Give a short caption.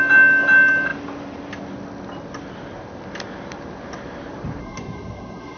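Railroad crossing bell ringing with quick repeated strokes.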